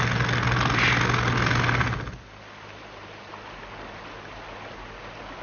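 A motor-driven hand track tool working into a wooden sleeper runs loudly, with a steady engine hum under a harsh rattle, and cuts off abruptly about two seconds in. After that comes a quieter, steady rush of flowing river water.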